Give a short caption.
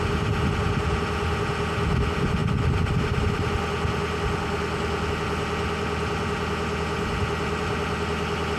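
Ford 6.0-litre V8 turbo diesel idling steadily, running the hydraulics of the Altec aerial boom as it swings and lowers the bucket.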